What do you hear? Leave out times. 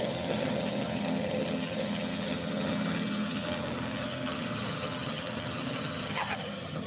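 Ford 9000 pulling tractor's diesel engine at full throttle, hauling a weight sled in a tractor pull.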